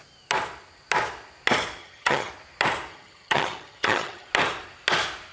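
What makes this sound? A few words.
wood chopping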